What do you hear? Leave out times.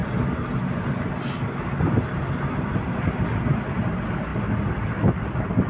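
Car engine and tyre noise heard from inside the cabin while driving at a steady speed on a concrete road, with a few light knocks now and then.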